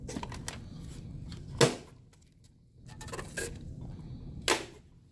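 Gloved hands handling and fitting Nayax card reader parts inside a vending machine cabinet: rustling and small knocks, with two sharp clicks about three seconds apart, the first the louder.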